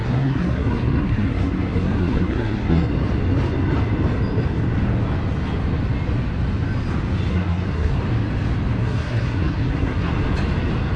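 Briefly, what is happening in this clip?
Double-stack intermodal well cars of a freight train rolling steadily past close by: the continuous low rumble of steel wheels on the rails, with a few faint clicks.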